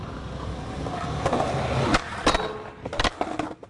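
Skateboard wheels rolling on concrete, growing louder. About two seconds in come three sharp clacks as the board hits the handrail and falls to the concrete: a bailed rail trick.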